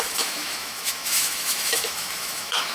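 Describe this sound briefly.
Light metal taps and clinks from two steel diesel fuel filter canisters being handled in gloved hands. A few soft taps come first.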